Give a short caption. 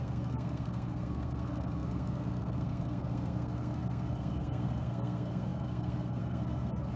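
Maytag Commercial Technology front-load washing machine running, its motor humming steadily as the drum turns the load.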